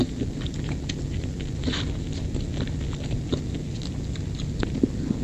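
Close-up chewing of fried rice, with small wet clicks and mouth sounds, and a metal spoon scraping and scooping rice in a styrofoam takeaway box. A low steady hum runs underneath.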